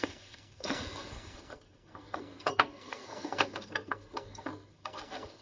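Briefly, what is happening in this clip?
Scattered light clicks, rubs and scrapes of metal parts being handled by hand, with a faint low steady hum underneath.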